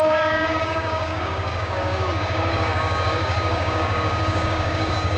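A diesel locomotive's horn sounds at the start and fades out by about one and a half seconds in. The steady low rumble of the diesel-hauled commuter train passing runs under it and carries on after it.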